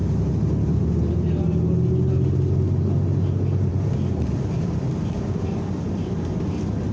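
New Flyer XN40 natural-gas city bus under way, heard from inside the cabin: a steady engine drone with road noise, the engine note dropping back about halfway through.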